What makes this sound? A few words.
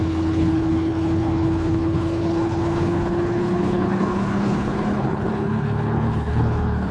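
outboard motor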